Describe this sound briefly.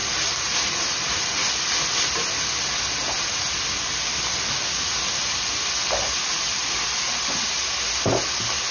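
Minced beef sizzling as it fries in a frying pan, stirred and scraped round with a wooden spoon, with a steady hiss and small clicks of the spoon on the pan.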